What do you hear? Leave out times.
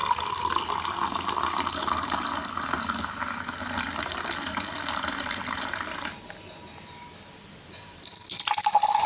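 Frothy blended cold coffee poured in a thin stream from a mixer jar into a glass, with a slowly rising tone as the glass fills.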